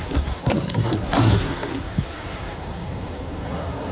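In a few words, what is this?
bricks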